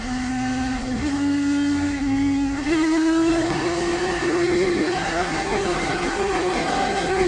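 Sport motorcycle engine running at road speed over wind rush. Its pitch climbs gradually in small steps, then drops sharply near the end.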